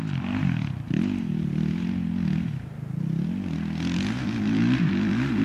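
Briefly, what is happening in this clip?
Motocross dirt bike engine revving up and down again and again as the bike accelerates and shifts through corners on a dirt track.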